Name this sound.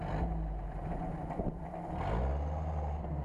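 car engine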